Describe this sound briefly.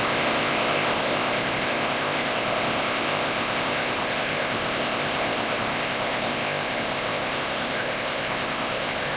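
Steady, loud rush of a waterfall cascading over rock ledges into a pool.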